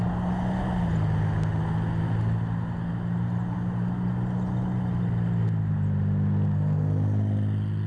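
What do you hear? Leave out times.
A motor vehicle running, with a steady low rumble throughout.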